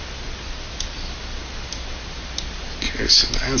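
Computer mouse clicks: four sharp single clicks, roughly a second apart, as menus and fields are clicked in the software.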